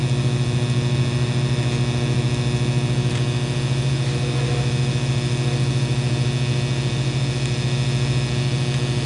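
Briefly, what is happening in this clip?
TIG welding arc on steel tubing, set at about 110 amps, buzzing steadily as a bead is run.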